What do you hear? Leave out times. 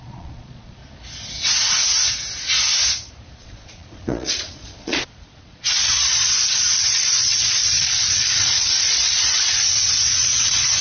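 Aerosol spray paint can hissing as paint is sprayed: a few short blasts.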